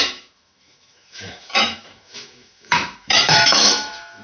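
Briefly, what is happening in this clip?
Metal spatula clinking and knocking against a glass baking dish and a ceramic plate: a few scattered clinks.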